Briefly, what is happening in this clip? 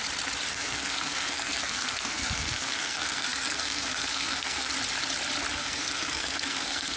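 Snowmelt water trickling and splashing down between rocks into a foamy pool, a steady rushing flow.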